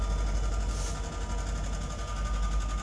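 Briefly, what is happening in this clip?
Several Norfolk Southern diesel locomotives passing close by, running with a low rumble and steady whining tones.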